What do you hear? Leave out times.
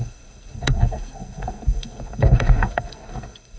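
Underwater handling noise: irregular clicks, knocks and low thumps as the diver's gloved hand grips the speared fish and speargun.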